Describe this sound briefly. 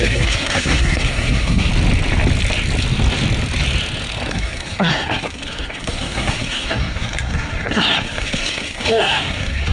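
Mountain bike rolling down a rocky trail, its tyres and frame rattling over granite slabs and dirt, with a steady rush of wind on the microphone.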